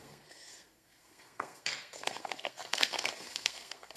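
Resealable packet of gum arabic powder crinkling as it is handled and folded shut, starting about one and a half seconds in.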